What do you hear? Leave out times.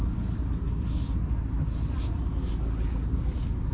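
Wind buffeting the microphone with a steady low rumble.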